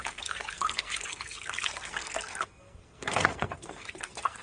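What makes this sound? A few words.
water splashing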